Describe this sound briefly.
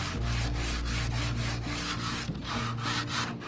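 Hand sanding weathered wooden bench slats with a sanding sponge.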